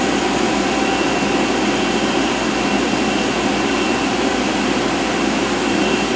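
Steady whirring hiss of a Fadal vertical machining center as its table traverses slowly along the Y axis. A faint high whine from the axis drive comes in about half a second in, fades out past the middle and returns briefly near the end.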